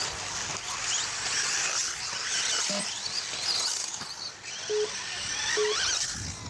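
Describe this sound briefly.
Several electric radio-controlled off-road race cars' motors whining, the pitch gliding up and down as the cars speed up and slow around the track.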